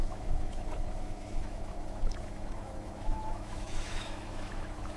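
Wind rumbling and buffeting on the microphone, with a few faint clicks and rustles of handling.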